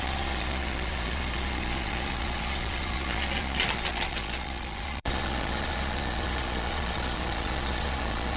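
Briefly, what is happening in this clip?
Massey Ferguson GC1723E sub-compact tractor's three-cylinder diesel engine running steadily, heard from the operator's seat.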